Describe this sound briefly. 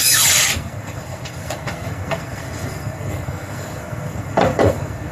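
Covered pot simmering on a stove with a steady low rumble.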